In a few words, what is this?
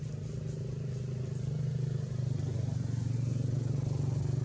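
engine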